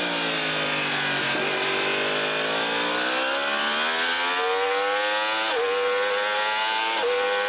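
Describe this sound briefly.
Sport motorcycle engine revving hard, heard onboard over wind rush.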